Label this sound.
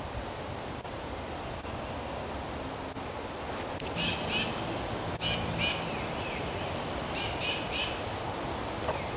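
cardinal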